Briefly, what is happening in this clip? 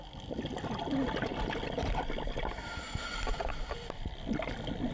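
Scuba diving underwater: a diver's regulator breathing, with the hiss of inhalation and exhaled bubbles gurgling in uneven surges.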